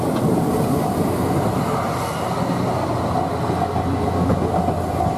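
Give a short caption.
C57 steam locomotive passing close by, working hard with sharp exhaust chuffs.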